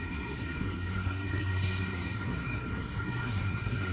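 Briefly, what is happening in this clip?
Freight train cars rolling past on a main line: a steady heavy rumble of steel wheels on rail, with a few clanks. Several steady high ringing tones sound over it throughout.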